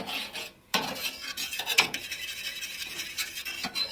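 A metal fork stirring milk in a metal saucepan, scraping against the pan with a few sharper clinks, as yogurt starter is mixed into the warm milk.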